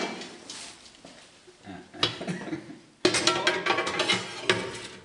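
Large stainless-steel cooking pot knocking and clinking against the metal cavity of a built-in microwave oven as it is slid inside, with a sudden loud knock a little past three seconds.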